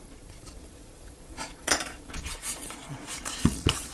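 Light clicks and knocks of laser-cut plywood model parts being handled as a spoked wooden wheel is brought to the cannon's axle: a few scattered clicks from about one and a half seconds in, with the loudest knocks just before the end.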